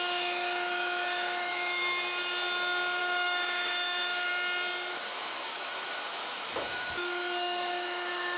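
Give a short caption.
Handheld router running with a steady high whine over the hiss of the bit cutting wood as it routs a 45-degree chamfer along the edge of a wooden board.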